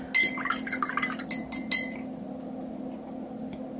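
Watercolour brush being rinsed in a glass water jar: a few sharp clinks of the brush against the glass, one with a brief ring, and a little water swishing, all in the first two seconds, then quiet room tone.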